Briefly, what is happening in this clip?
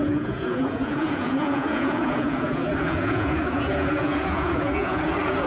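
Several autograss special racing buggies lapping a dirt oval, their engines revving hard. The overlapping engine notes rise and fall in pitch without a break as the cars accelerate, lift and pass.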